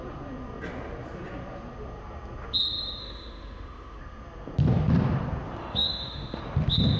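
Referee's whistle blown over a five-a-side pitch: one blast about two seconds in, then two short blasts near the end. A ball is kicked hard about four and a half seconds in, with lighter thuds of play after it.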